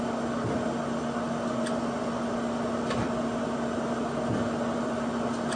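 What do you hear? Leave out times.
Mazak Integrex CNC mill-turn lathe running with its spindle-motor cooling fan.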